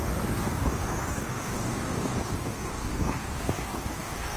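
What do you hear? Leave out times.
Asiastar coach idling close by, a steady low rumble, with wind buffeting the microphone in gusts.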